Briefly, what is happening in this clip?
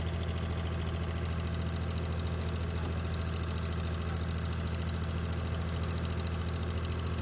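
A heavy vehicle engine running steadily at an even pitch during the winching of a steam locomotive onto a low-loader trailer.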